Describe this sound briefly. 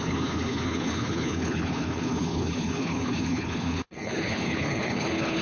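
Yanmar AW70GV combine harvester running steadily at work, a continuous engine and machinery drone.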